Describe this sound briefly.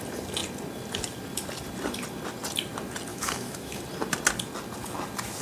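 Close-miked eating sounds of a man chewing a mouthful of rice and mutton curry eaten by hand: a steady run of small wet clicks and lip smacks.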